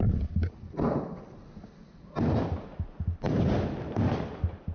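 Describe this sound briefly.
Thunder King firework cake firing its shots into the air: about ten sharp bangs at uneven spacing, each trailing off in an echo.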